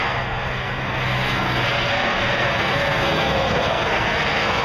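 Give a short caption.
Steady roar of motor traffic, an even rushing drone that swells and eases slowly in level.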